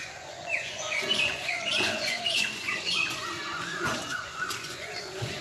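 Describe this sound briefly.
Several birds chirping and calling, many short calls overlapping.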